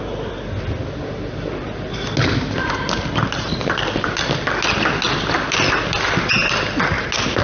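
Table tennis ball clicking sharply off paddles and table in a rally, about two to three hits a second, starting about two and a half seconds in after a quiet serve preparation.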